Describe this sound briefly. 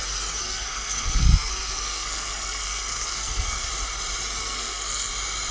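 Gas torch flame hissing steadily as it heats a copper-to-aluminium tube joint for brazing. A few dull low thumps come through.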